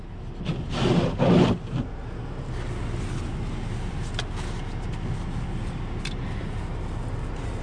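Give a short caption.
Steady hum of a car idling, heard from inside the cabin, with a few faint scattered ticks.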